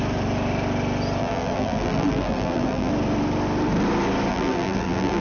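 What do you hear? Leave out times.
John Deere L100 riding mower's 17-horsepower OHV engine running steadily as the mower drives off in fourth gear.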